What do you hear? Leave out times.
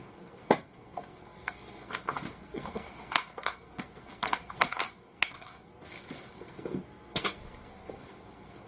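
Kitchen things being handled on a tiled counter: a plastic food container set down, a glass jar and a spoon, giving scattered clicks and knocks.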